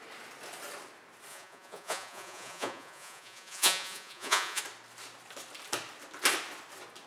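A butter knife slitting the packing tape on a cardboard box, with the tape tearing and the cardboard scraping. It comes as a string of short, sharp rasps, the loudest from about three and a half seconds in, and a longer rasp near the end.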